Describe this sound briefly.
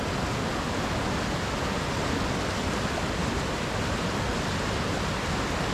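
Fast-flowing river in spate rushing over rapids through a stone mill channel, a loud, steady roar of white water.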